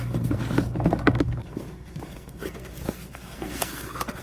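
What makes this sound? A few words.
water tap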